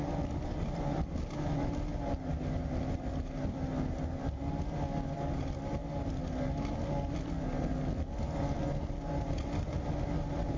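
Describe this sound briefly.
Eliminator Daytona speedboat's V8 OMC two-stroke outboard running steadily at speed, with a dense low rumble under its engine note.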